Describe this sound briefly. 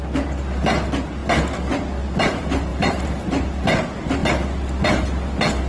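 JSC Ares A1000S (JSB210) hydraulic breaker hammering rock.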